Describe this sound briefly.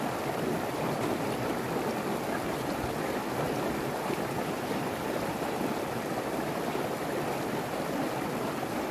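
Mountain stream tumbling over rocks in small cascades: a steady rush of splashing water.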